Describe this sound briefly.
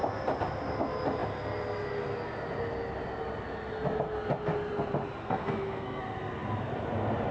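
Tokyu 5050 series electric train running, its wheels clicking over rail joints, while the motor whine falls steadily in pitch as the train slows.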